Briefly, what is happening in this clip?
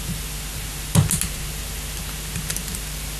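Small metallic clicks from picking the pins of a Fontaine 7-pin pump lock with a slider pick.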